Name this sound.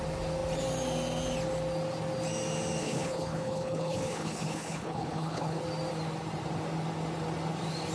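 power tool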